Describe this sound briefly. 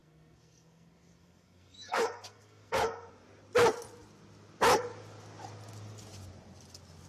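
German Shorthaired Pointer barking at a cornered cat.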